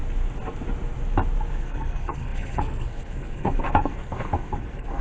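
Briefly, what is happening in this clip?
Plastic slotted spatula scraping and tapping against a frying pan while lifting out pancakes: a few scattered light clicks and knocks over a low steady hum.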